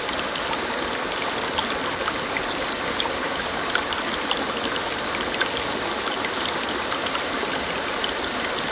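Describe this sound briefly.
Small forest waterfall splashing steadily over rocks into a pool, with many small splashes and drips ticking through the rush of water.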